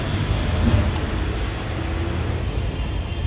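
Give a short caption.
Steady rumble of road traffic going by.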